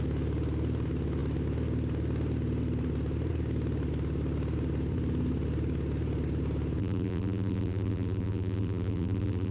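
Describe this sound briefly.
Yamaha YFZ450R's single-cylinder four-stroke engine idling steadily, its idle set by a manual idle adjuster fitted in place of a failing idle air control valve.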